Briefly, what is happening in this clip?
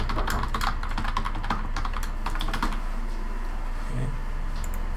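Typing on a computer keyboard.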